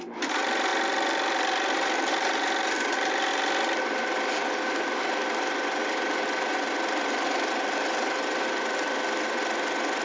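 Film projector running with a steady mechanical rattle and a thin steady tone, starting suddenly about half a second in.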